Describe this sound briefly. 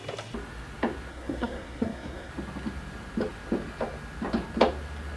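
Irregular light clicks and taps as an aftermarket R/T rear spoiler is handled and set in place on a car's trunk lid.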